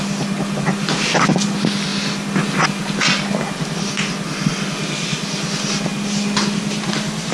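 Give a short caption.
Handling noise from a handheld camera.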